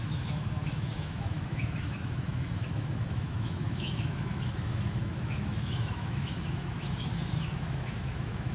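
Macaques squealing in a string of short, high-pitched squeaks, some with a falling end, during a rough scuffle over a baby monkey. A steady low rumble runs underneath.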